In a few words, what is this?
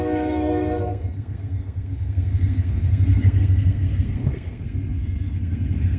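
freight train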